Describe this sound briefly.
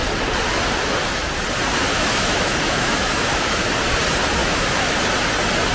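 Steady rushing of the Rhine Falls and the fast white-water rapids just above it, an even wash of water noise with no breaks.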